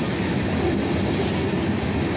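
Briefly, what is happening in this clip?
Freight train tank cars rolling past at close range: a steady rumble and clatter of steel wheels on the rails.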